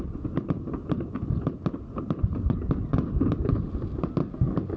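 Fireworks display: aerial shells bursting overhead in quick succession, a rapid, uneven string of bangs, several a second.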